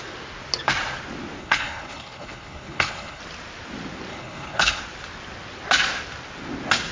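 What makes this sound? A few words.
chopping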